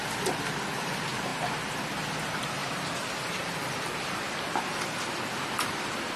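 A steady, even hiss with a few faint, short clicks of fingers working food in a small steel bowl.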